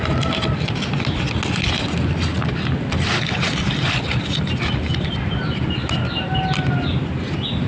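Light clicks and rustles of scissors snipping a thin plastic bag and of the cut plastic being handled, with a few faint bird chirps in the background.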